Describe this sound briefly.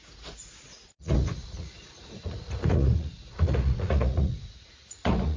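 A canoe being loaded onto a pickup truck.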